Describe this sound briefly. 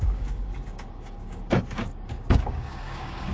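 Inside a pickup truck's cab.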